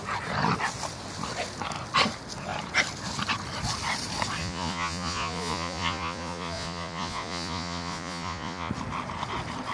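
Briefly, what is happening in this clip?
Two dogs playing and scuffling through dry leaves, with short yips and whimpers scattered among the rustling.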